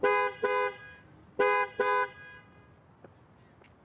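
A two-tone car horn honking four short beeps in two pairs, the second pair about a second and a half after the first.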